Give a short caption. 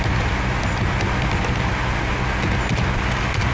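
Computer keyboard keys clicking irregularly as a web address is typed in.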